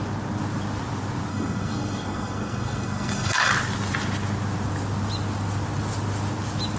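A single sharp crack of a softball bat striking a pitched ball, about three and a half seconds in, with a brief ring, over a steady low hum.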